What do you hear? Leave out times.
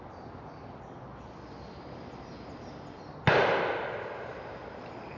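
Parachute canopy of a shelter snapping in a gust of wind.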